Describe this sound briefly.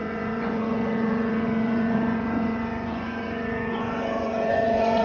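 Rice husk baling press running: a steady machine hum from its motor and pump.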